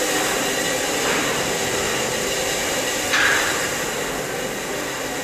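Steady background hiss of an empty tiled room, with one short sharp sound about three seconds in.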